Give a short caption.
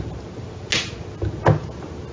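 Clear acrylic stamp block tapped down onto card stock on a tabletop while stamping.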